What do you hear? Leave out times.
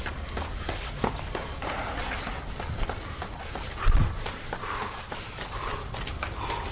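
A person running up concrete stairs, footfalls in quick succession, recorded on a handheld camera.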